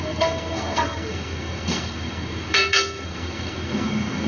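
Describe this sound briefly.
Street-food stall kitchen: metal utensils clanking with a ringing note over a steady low hum and background voices.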